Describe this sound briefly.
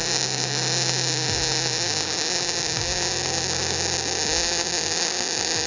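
MIG welding arc on a butt joint.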